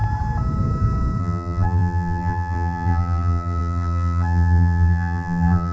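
Railway level-crossing warning siren sounding its alternating two-tone signal, switching between a higher and a lower tone about every second and a quarter, over a steady low rumble. The barrier is down: the signal warns of an approaching train.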